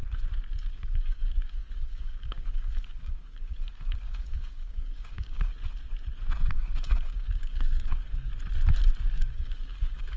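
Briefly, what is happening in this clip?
Mountain bike riding fast down a dirt trail: a steady rumble of wind on the microphone and tyres on dirt, with rattles and several sharp knocks as the bike hits bumps.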